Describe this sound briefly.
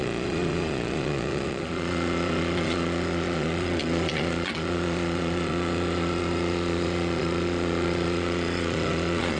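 Small engine of a homemade CAD Digger Model 728 mini backhoe running steadily while the backhoe is worked.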